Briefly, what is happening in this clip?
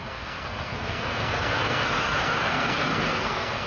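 ÖBB Siemens Vectron electric locomotive passing by.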